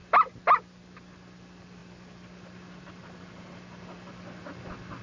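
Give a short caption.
Pit bull barking in short runs of two or three sharp barks, six runs spread over the first two-thirds, over a steady low hum.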